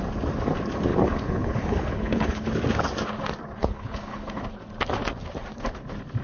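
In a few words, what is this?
toboggan sled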